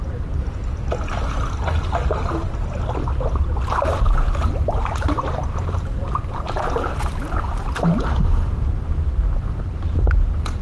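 Water splashing and lapping against a bass boat's hull over a steady low rumble, with a sharp click about nine and a half seconds in.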